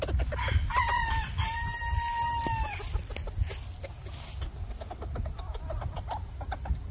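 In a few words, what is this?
rooster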